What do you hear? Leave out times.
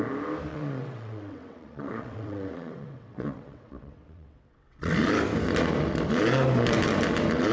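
BMW F90 M5's S63 twin-turbo V8 exhaust being revved repeatedly while stationary, the pitch rising and falling with each rev.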